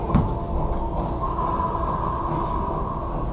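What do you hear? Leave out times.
Steady background noise on a racquetball court, broken by about five sharp single knocks of the rubber racquetball striking the court or a racquet.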